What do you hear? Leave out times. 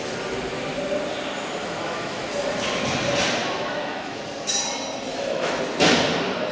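Indistinct background voices in a large echoing hall, with a few sharp knocks.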